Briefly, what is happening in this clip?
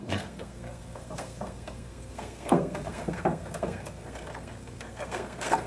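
Claw hammer driving small nails into a wooden chair frame.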